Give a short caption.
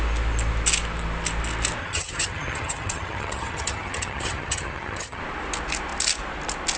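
Metal coins clinking and sliding against each other in irregular little clicks as cats paw through a heaped tray of coins and scatter them.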